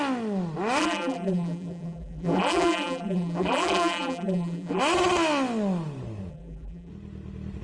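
Motorcycle engine revved in sharp throttle blips, about four times: each time the pitch shoots up and then falls away slowly as the revs drop. The sound fades out near the end.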